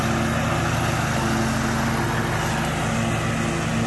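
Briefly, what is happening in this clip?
Snapper Pro 52-inch walk-behind mower running steadily while it cuts grass, its engine holding an even note throughout.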